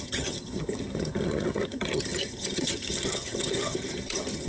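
Cardboard box and packing material being handled and opened: light rustling and crinkling with small scattered clicks, and one sharp click near the end.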